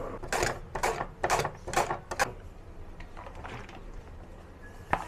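Food being handled in the kitchen: a quick run of short scraping, rustling strokes, about six in the first two and a half seconds, then softer handling noise and two more sharp strokes near the end.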